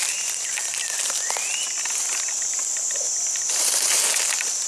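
Forest ambience: a steady high insect buzz, a faint rising bird whistle about one and a half seconds in, and a crunch of a footstep in dry leaf litter about four seconds in, the loudest sound.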